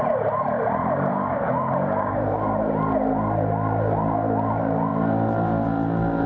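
Siren yelping in fast rising and falling sweeps, a little over two a second, that stops about five seconds in, over steady low tones.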